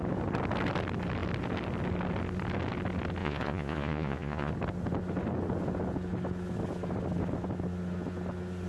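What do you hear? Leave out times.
Motorboat engine running steadily underway, a constant low hum with water and wind noise on the microphone.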